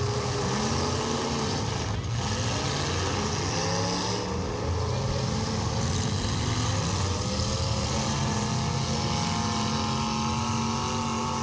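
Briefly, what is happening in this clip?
Several demolition derby cars' engines revving hard, the pitch rising and falling over and over above a loud, steady low engine note. A few sharp crashes of metal are heard as cars collide.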